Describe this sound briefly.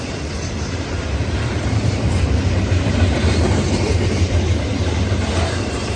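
Double-stack intermodal freight train's container well cars rolling past: a loud, steady rumble of steel wheels on rails with rapid clickety-clack from the wheels.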